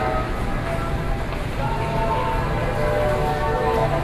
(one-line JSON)
{"title": "Taipei Main Station, Taiwan - walking in the Station", "date": "2014-02-10 19:46:00", "description": "Follow the footsteps, From the underground MRT station to mall, Clammy cloudy, Binaural recordings, Zoom H4n+ Soundman OKM II", "latitude": "25.05", "longitude": "121.52", "timezone": "Asia/Taipei"}